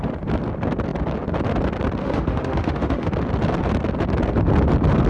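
Strong storm wind blowing across a phone's microphone: a loud, continuous rumble that buffets rapidly in gusts.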